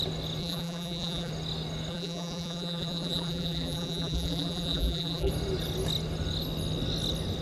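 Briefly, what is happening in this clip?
Crickets calling in a steady, high, pulsing trill, with a constant low hum beneath.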